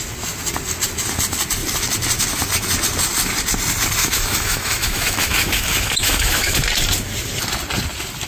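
Stone roof roller pulled over a packed mud-and-earth roof, grit crackling and crunching under it in a dense run of small clicks that builds up and is loudest and rushing about six seconds in before dropping away.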